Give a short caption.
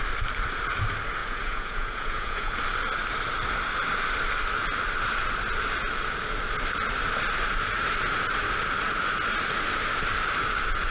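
Rushing, churning whitewater of a river rapid close around a kayak.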